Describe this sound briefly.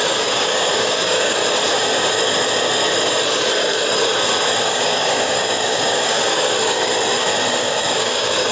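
Bissell 3-in-1 stick vacuum running steadily with a high motor whine, its floor nozzle pushed back and forth over a shag rug to suck up Cheerios.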